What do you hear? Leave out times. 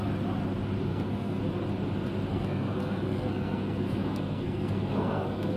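Steady low hum of running electrical machinery, with an even rushing noise over it, around the electrical cabinet of a fiber laser welding machine.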